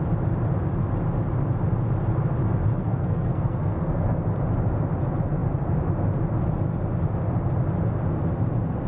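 Steady cabin noise of a Boeing 777-200 airliner in flight: an even, low rush of airflow and engine noise.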